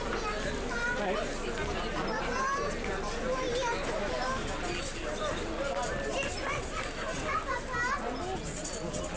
Rahba Kedima, Marrakesh, Marokko - market walk
Marrakesh, Median, walk over market area at Rahba Kedima
(Sony D50, DPA4060)
Marrakesh, Morocco, 25 February 2014